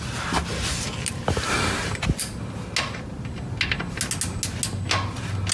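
Socket ratchet clicking in short strokes as the oil drain plug is tightened back in after draining. The sharp clicks are scattered, with a quick run of them about four seconds in and a louder short rasp near the end.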